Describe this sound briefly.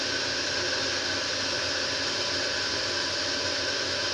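Steady hiss of a pan of keema and potato curry simmering on a gas stove.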